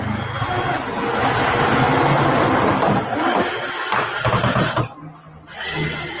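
Microwave oven's outer cabinet being closed up by hand: a long stretch of dense mechanical noise with several sharp clicks partway through, breaking off briefly about four and a half seconds in and then starting again.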